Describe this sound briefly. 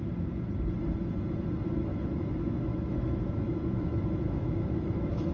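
Cabin noise of a Boeing 737-800 taxiing: a steady rumble from its CFM56 turbofan engines at low thrust.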